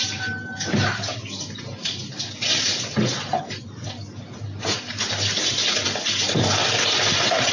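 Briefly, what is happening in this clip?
Water poured from a plastic dipper over a wet dog to rinse off soap, splashing onto a tiled floor.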